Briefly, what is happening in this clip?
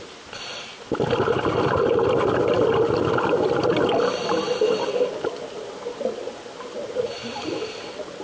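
Scuba regulator breathing underwater: a short hiss as the diver breathes in.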